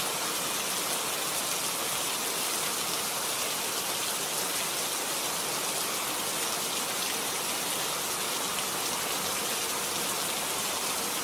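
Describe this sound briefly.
Steady rain falling, an even, unbroken hiss of many drops that holds the same level throughout.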